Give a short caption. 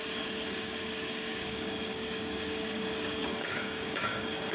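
Freshly charged green coffee beans tumbling in the rotating drum of a Santoker R6 6 kg roaster.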